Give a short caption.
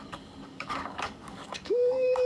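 Hard plastic toy parts clicking and snapping as a toy trailer is handled.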